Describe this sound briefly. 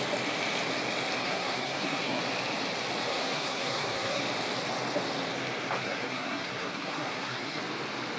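Soy-marinated salmon fillets sizzling steadily in a nonstick frying pan over high heat.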